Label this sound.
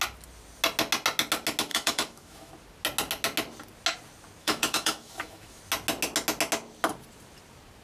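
hand tools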